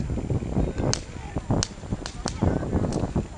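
Irregular sharp clicks and taps of the sled's hand-held ice poles striking the river ice, over a low steady rumble.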